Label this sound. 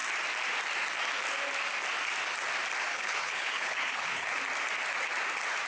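applause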